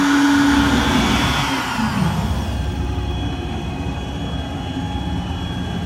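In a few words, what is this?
CNC router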